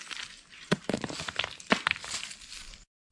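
Footsteps on gravelly, sandy ground: a handful of irregular crunches and clicks, broken off by a brief dropout near the end.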